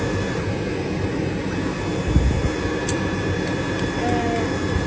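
Steady low rumble of outdoor background noise, with one dull low thump about two and a half seconds in.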